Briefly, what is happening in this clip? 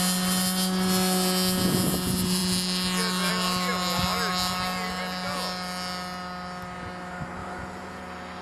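RC model airplane's small engine and propeller running.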